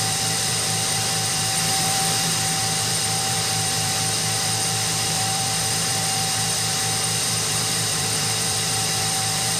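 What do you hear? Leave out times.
Walinga Agri-Vac grain vacuum running at full capacity, a steady machine drone of its diesel engine and blower with several steady tones.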